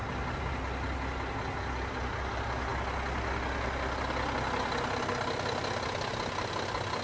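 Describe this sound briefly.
Diesel engine of a 1993 Mack RD688S dump truck idling steadily.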